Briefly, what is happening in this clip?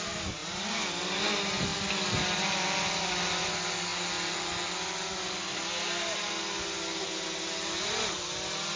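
Small quadcopter drone's propellers whining as it hovers close by.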